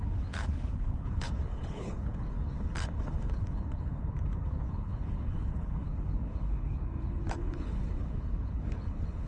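Wind rumbling on the microphone, with a few sharp clicks and knocks from hands handling a drone remote controller.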